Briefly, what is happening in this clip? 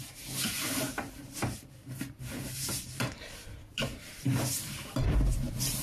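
Plastic set squares sliding and rubbing over drawing paper.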